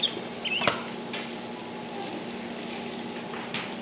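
Steady sizzling hiss of chicken frying in a pan of hot oil, with a few sharp clicks and knocks of handling, the loudest about a second in.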